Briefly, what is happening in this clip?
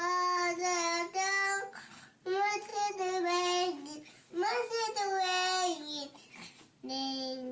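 A toddler girl singing: a string of drawn-out notes in short phrases, with brief breaks between the phrases.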